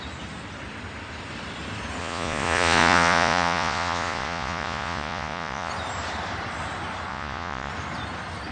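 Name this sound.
car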